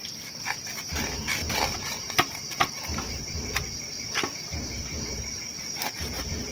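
Scattered soft clicks and scrapes of goat stomach being cut into small pieces on a boti blade, over a steady high chirring of insects.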